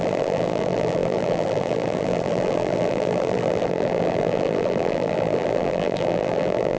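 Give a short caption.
Steady whirring drone with faint clicks and sizzles from a wok of tomato sauce and egg cooking over a gas burner.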